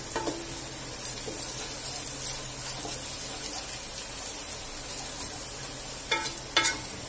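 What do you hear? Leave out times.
Sliced onions sizzling in hot oil in a nonstick kadai as a wooden spatula stirs them, with a steady frying hiss. The spatula knocks against the pan a few times, each knock leaving a short ring from the pan.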